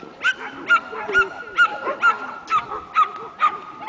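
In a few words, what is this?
dog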